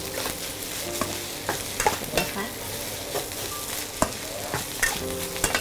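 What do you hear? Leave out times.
Rice being stir-fried hard in a wok: a spatula scraping and knocking against the pan in quick, irregular strokes over a steady sizzle.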